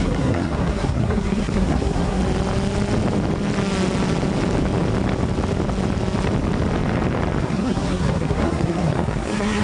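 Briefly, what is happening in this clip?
DJI Phantom 2 quadcopter's electric motors and propellers whirring, heard from the camera on the drone itself.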